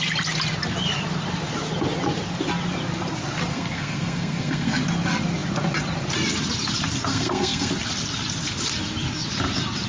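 Water poured into an aluminium wok, then scattered light clinks and knocks of the pan and its domed aluminium lid, with chickens clucking in the background.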